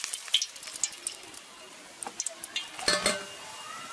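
Fried fish chop lifted out of hot oil in a kadai with a wire skimmer: scattered crackles and drips of sizzling oil. A few metal clinks follow about three seconds in as the chop is set on a steel plate.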